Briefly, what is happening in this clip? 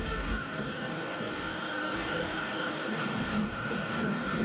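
Waste shredder in a ship's trash room running.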